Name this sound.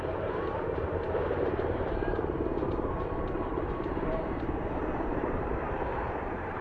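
military aircraft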